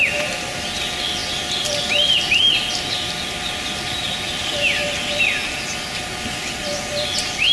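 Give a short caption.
Birds calling.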